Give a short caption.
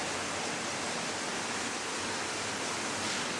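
Steady rushing noise of a running belt-type watermelon-seed color sorting line, its conveyor and sorter machinery going without letup.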